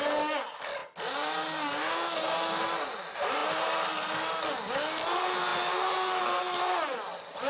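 Handheld immersion blender switching on suddenly and running loud in a pot of cooked potato chunks and broth, its motor pitch rising and dipping over and over. It cuts out briefly about half a second in, then starts again.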